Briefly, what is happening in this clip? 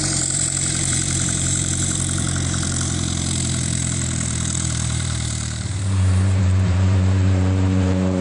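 Diamond DA40 single-engine light aircraft: its engine and propeller run steadily at low power.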